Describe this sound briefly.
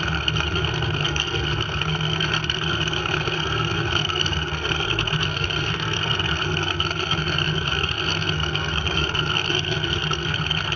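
Flying fox zipline ride heard from the rider frame: a steady, loud rushing and rumbling of air and the trolley running along the cable, with no change in pitch or level.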